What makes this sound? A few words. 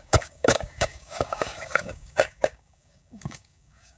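knocking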